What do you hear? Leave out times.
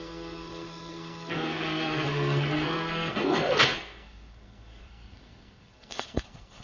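The motors of a homemade pen plotter drive the pen carriage while it draws, giving a steady humming whine.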